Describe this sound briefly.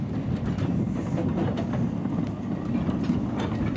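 Hudswell Clarke 0-4-0 saddle-tank narrow-gauge steam locomotive (Lautoka No 19, built 1914) running past under steam with its wagons.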